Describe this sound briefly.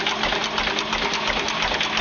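1918 Lister P type 6 hp single-cylinder stationary engine running steadily with a rapid, even mechanical beat.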